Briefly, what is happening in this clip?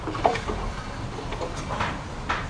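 Irregular light metallic clicks and clunks as a 5.7 Hemi V8's crankshaft is turned over by hand with a long-handled wrench, its exposed valvetrain moving.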